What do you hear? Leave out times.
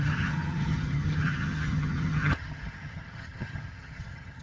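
Wind rushing over the microphone on top of the hiss and rush of a kiteboard skimming through choppy whitewater.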